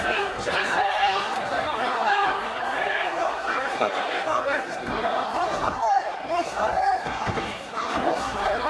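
Fight crowd and cornermen shouting during an MMA bout: many overlapping voices calling out at once, with a few short thuds.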